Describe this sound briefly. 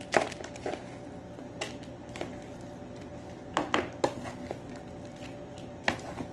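Scattered light clicks and knocks of kitchen utensils and dishes as rice stuffing is handled for mahshi, heard over a faint steady hum.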